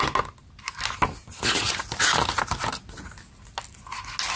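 Pages of a hardcover picture book turned by hand: paper rustling and flapping in several short bursts.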